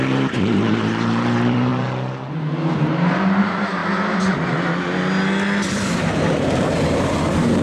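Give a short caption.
Rally cars driven hard one after another, among them a Peugeot 208 and Mitsubishi Lancer Evolutions with turbocharged four-cylinder engines: engines climbing in pitch under full throttle and dropping at each gear change or lift for a bend.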